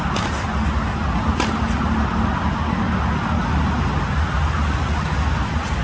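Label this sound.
tennis racket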